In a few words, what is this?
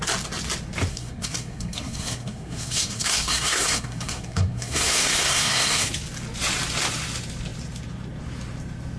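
card pack wrapper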